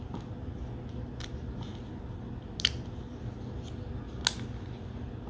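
Small hard-plastic toy parts clicking as a cage accessory is fitted and snapped together: a few light clicks, with two sharper clicks about three and four and a half seconds in.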